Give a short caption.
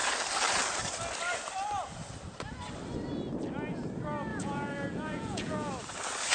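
Spectators shouting and calling out encouragement to passing cross-country skiers, in short raised-voice calls through most of the stretch.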